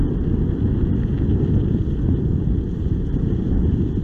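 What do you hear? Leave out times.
Kickbike tyres rolling fast over a gravel road, with wind buffeting the microphone: a steady low rumble.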